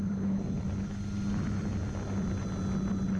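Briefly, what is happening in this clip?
Electric motor and propeller of a solar-powered model airplane running steadily, with a whine and a rushing noise of air.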